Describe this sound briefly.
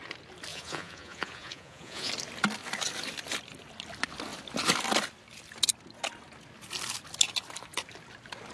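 Rubber boots squelching through wet mud and crunching over oyster shells in irregular steps, with sloshing water and sharp shell clicks.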